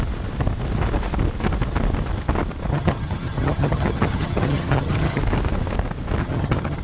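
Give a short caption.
Steady wind rushing over the camera microphone of a 2016 Honda CB500X motorcycle at freeway speed, with a low road and engine rumble underneath.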